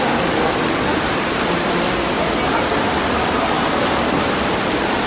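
Indoor swimming pool ambience: a steady wash of splashing from swimmers racing in the lanes, echoing around the pool hall.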